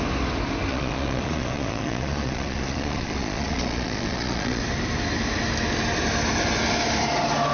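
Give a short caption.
Steady road-traffic noise.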